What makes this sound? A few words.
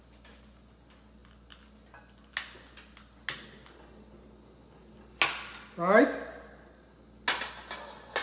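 gas stove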